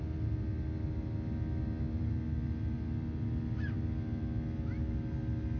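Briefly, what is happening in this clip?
A jet airliner's turbofan engines at takeoff thrust, heard from inside the cabin: a loud, steady rumble with a set of steady whining engine tones, through the takeoff roll and into the climb.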